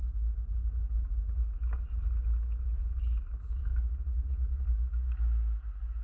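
Low rumble of wind and road noise on a camera mounted on the front of a moving bicycle, with a few light ticks and rattles. The rumble drops away sharply near the end as the bike slows at a junction.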